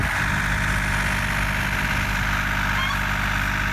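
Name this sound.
tractor engine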